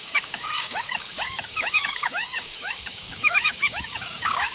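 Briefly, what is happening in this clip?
Trích ré rails calling: many short, sharp notes at irregular intervals over a steady high hiss, the kind of call recording played through a speaker to lure these birds at night.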